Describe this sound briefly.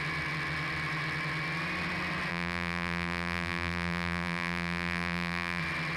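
Loud, steady buzz and whine of a small camera-carrying drone's motors and propellers, heard from on board.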